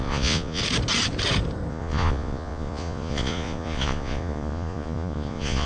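Hands handling snacks and fruit on a table: a cluster of soft scrapes and taps about half a second in, another a second later, then a few lighter ticks, over a faint low hum.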